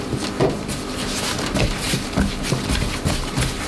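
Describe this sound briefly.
Hands shaping sourdough dough on a stainless steel bench.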